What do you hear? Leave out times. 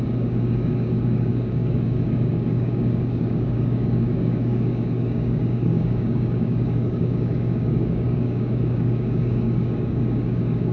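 Reef aquarium pumps running with a steady low hum and a faint even hiss.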